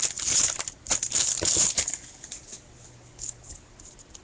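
A trading-card pack wrapper being torn open and crinkled, loud and crackly for about the first two seconds. After that come softer rustles and light clicks as the cards are handled.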